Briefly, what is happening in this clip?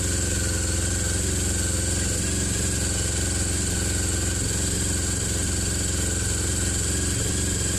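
Four-carburetor, four-cylinder motorcycle engine running steadily at about 3,000 rpm, with its carburetors hooked to a vacuum synchronizer.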